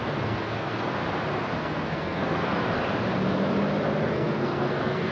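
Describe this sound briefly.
Car engines running amid a steady rush of outdoor noise.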